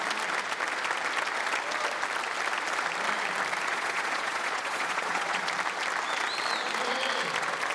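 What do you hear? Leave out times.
Audience applauding steadily, a dense patter of many hands clapping.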